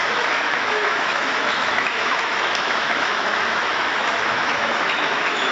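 Steady applause: many hands clapping together without a break, the handball players among them.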